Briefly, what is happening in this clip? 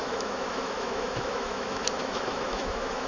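Honeybee colony buzzing steadily around an opened hive.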